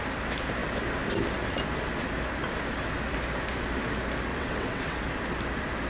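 Soft, moist steamed bread torn apart by hand: a few faint crackles about a half to one and a half seconds in, over a steady hiss.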